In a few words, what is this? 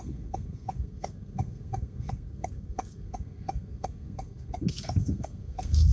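car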